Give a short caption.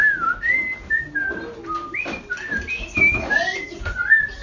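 Someone whistling a wandering tune: a string of short high notes that swoop up and down one after another, with a few light knocks from people moving about.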